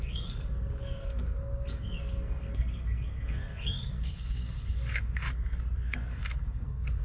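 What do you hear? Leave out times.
Birds chirping over a steady low outdoor hum.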